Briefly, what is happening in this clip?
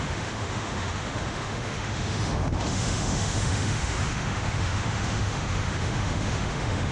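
Wind rushing over the microphone while riding a Honda Forza 250 scooter at highway speed, with a steady low rumble of the scooter and road underneath.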